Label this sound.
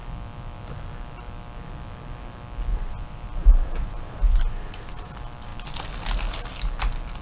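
foil wrapper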